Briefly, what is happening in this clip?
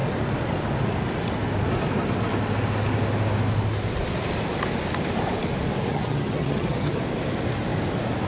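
Woodland ambience.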